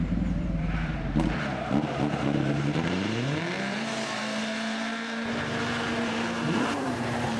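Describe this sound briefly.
Rally car engines running hard through a bend, the engine note rising and falling over and over as the throttle is worked and gears change.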